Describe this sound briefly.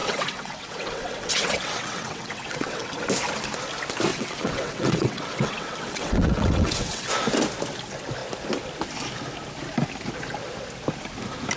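Small stream trickling over rocks, with irregular footsteps on leaf litter and dead sticks and scattered knocks.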